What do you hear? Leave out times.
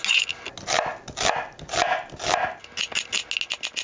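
Chef's knife slicing cucumber on a wooden cutting board.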